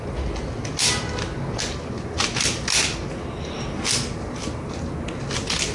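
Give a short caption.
Plastic 3x3 Rubik's Cube being turned quickly by hand: its layers click and clack in irregular runs.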